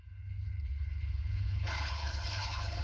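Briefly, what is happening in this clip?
Locomotive air horn sounding one long chord over the low rumble of a train.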